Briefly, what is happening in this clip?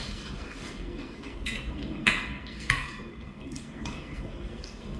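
A metal fork clinking and scraping on a ceramic plate as food is picked up. There are a few sharp clinks.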